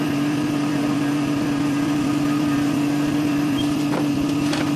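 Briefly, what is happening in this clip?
Steady low electric hum of a small motor running.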